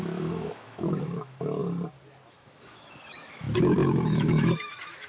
Caleta Portales - Sea Lion
Sea Lion screaming at the port "Caleta Portales" close to Valparaiso.
Recording during the workshop "A Media Voz" by Andres Barrera.
MS Setup Schoeps CCM41+CCM8 in a Zephyx Cinela Windscreen